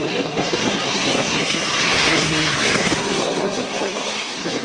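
Bombardier Dash 8-300's two turboprop engines and propellers on landing approach: a rushing drone that swells to its loudest one and a half to two and a half seconds in, then eases off as the aircraft passes toward touchdown.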